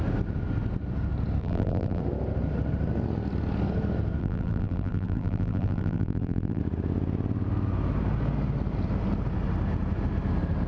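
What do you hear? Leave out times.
Triumph Thunderbird Storm's big parallel-twin engine running steadily on the move.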